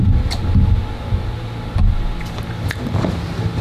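Camera handling noise: scattered light knocks and clicks with a few dull low thuds, as the camera is moved and adjusted at close range.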